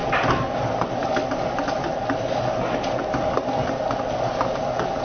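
Mutton frying in a pan with black masala and being stirred: scattered short scrapes and clicks over a steady hum.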